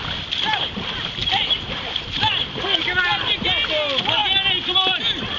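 Dragon boat crew paddling hard: rhythmic splashing of paddle blades driving through the water, with wordless shouted calls from the crew that grow thicker about halfway through.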